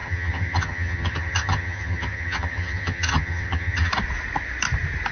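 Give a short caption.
Irregular light metallic clicks and taps as cables and terminal clamps are handled and fitted onto a car battery's terminals.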